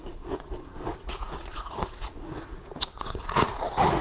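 Close-miked biting and crunching of frozen sweet ice, a run of crisp crunches with a sharp crack about three seconds in and louder crunching near the end.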